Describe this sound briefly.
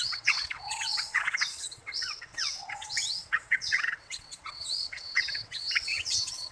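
Stripe-throated bulbuls singing and calling back and forth.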